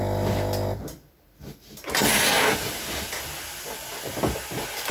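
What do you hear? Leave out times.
Steam-generator iron in use.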